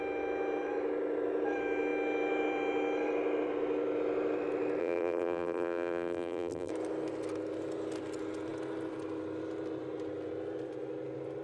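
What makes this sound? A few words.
model train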